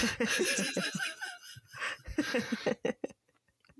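A woman laughing for about three seconds, then near silence.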